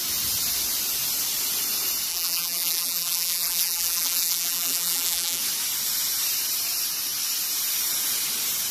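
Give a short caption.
Paint spray gun hissing as a white base coat is sprayed on in light blend passes.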